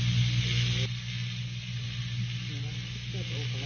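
AC TIG welding arc on 6061 aluminium tubing: a steady buzzing hum with a crackling hiss. The arc cuts off about a second in, leaving a quieter hum.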